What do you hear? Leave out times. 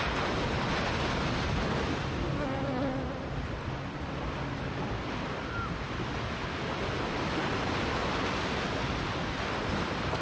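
Small sea waves washing up on a sandy beach.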